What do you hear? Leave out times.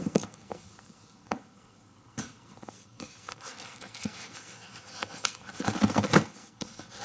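Hands handling cardboard firework boxes and plastic-wrapped packs: irregular crinkling and rustling with small knocks, in bursts.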